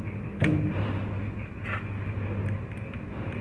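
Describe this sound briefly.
Scattered small metallic clicks and taps as trigger parts are handled and fitted onto a CNC-machined PCP air rifle chamber, over a steady low hum.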